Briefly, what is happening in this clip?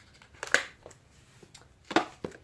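An eyeshadow palette and its cardboard box being handled and closed: a few sharp clicks and knocks.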